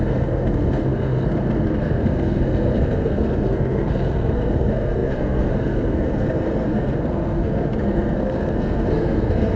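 Steady road noise of a car at expressway speed inside a tunnel, heard from inside the cabin: an even, mostly low rush of tyres and engine with a faint steady hum.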